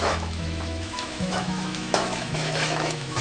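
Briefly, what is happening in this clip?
Sliced onions and green chillies sizzling in hot oil in a metal kadai, stirred with a spatula that scrapes and taps against the pan again and again at irregular intervals.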